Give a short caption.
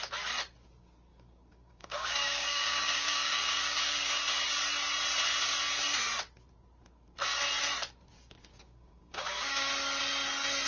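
Cordless drill with a 5/32-inch bit drilling holes through a plastic syringe barrel. It runs at a steady pitch in about five separate runs.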